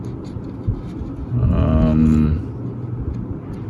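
A man's drawn-out wordless hum or groan, about a second long and starting about one and a half seconds in. Under it are faint rustles and ticks of masking tape being picked and peeled off a plastic model hull.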